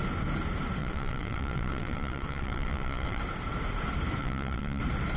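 Steady rain of a thunderstorm falling, a constant hiss with a faint steady high tone under it; a low rumble swells right at the end.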